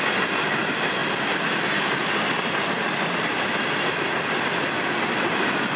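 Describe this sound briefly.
Florida East Coast Railway freight train's hopper cars rolling steadily past, a continuous rumble and clatter of steel wheels on the rails, with a faint high-pitched squeal of wheels running through.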